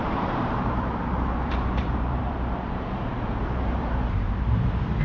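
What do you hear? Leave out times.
Street traffic noise: vehicle engines running steadily.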